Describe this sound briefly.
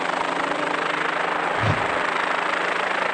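Helicopter engine and rotor noise, a loud, steady drone that stays even throughout.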